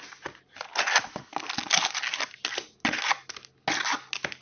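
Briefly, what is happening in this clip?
Plastic wrap and foil card packs crinkling and tearing as a sealed box of hockey cards is opened and its packs are torn open by hand, in an irregular run of crackles and rips.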